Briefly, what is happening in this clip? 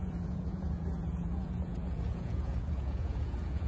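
The Toremar ferry Liburna's diesel engines run with a steady low drone as the ship moves slowly alongside close by, over the wash of water churning along its hull.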